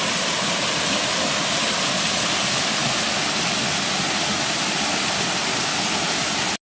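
Small waterfall pouring into a rock pool: a steady rush of falling water that breaks off for a moment near the end.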